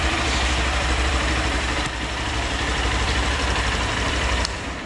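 Honda XRE 190's fuel-injected 184 cc single-cylinder engine idling steadily just after starting, an engine the owner calls very healthy. The low rumble drops away near the end.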